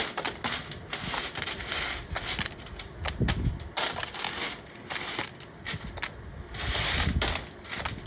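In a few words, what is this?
factory machinery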